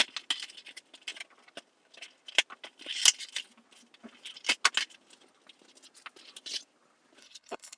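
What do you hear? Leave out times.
Toy packaging unpacked by hand: a cardboard box and insert handled, plastic bags crinkling and small plastic pieces rattling, in irregular clicks and taps.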